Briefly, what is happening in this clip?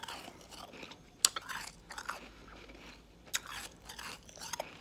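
Shaved ice made from frozen sparkling water being bitten and chewed, in irregular crunches.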